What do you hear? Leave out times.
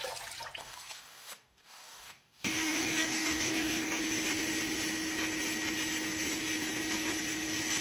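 Wet splashing and dripping as parts are lifted out of a rust-remover bath.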